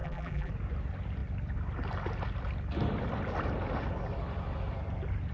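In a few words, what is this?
water splashing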